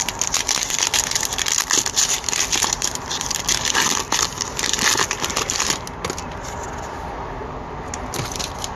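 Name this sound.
foil wrapper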